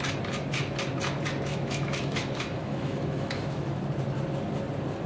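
Hand-twisted pepper mill grinding: quick, crisp clicks about five a second that stop about two and a half seconds in, with one more click about a second later. A steady low hum runs underneath.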